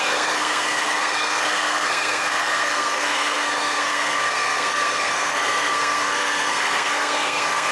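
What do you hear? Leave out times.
Handheld hair dryer running steadily, a rush of air over a steady motor whine, blowing wet acrylic pour paint across a canvas.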